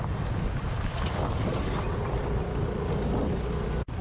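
Road noise from a vehicle moving along a rough dirt road, with wind rumbling steadily on the microphone and the engine running underneath. A faint steady hum comes in about halfway through.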